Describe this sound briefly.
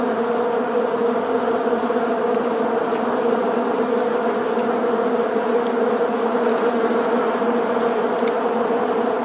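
A crowded honeybee colony buzzing on its comb: a steady, even hum that holds its pitch.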